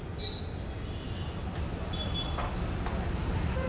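Steady low rumble of road traffic, with a few short high-pitched tones and a longer pitched tone near the end.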